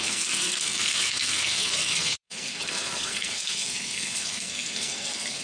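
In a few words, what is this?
water tap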